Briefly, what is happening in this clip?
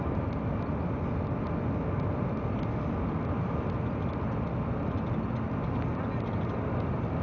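Cabin noise inside the Shanghai Transrapid maglev train running at speed: a steady, loud rushing roar with a faint steady whine through it.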